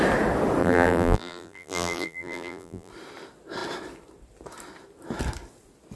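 Footsteps and heavy breathing of a hiker walking a forest trail, after a louder stretch of noise that cuts off abruptly about a second in. A short high trill sounds about one and a half seconds in.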